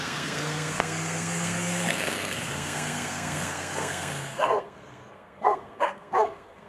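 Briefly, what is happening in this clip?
Petrol brush cutter running, its engine revs rising and falling as it cuts grass.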